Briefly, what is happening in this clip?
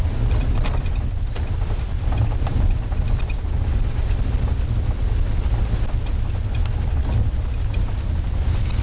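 Steady low rumble of a vehicle driving along a highway: engine and road noise, with wind buffeting the microphone.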